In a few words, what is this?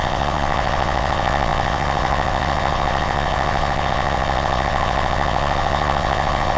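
tractor engine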